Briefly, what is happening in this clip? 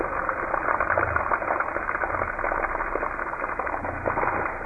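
Water from a garden hose spraying and spattering onto a dog and wet brick paving, a continuous crackling patter.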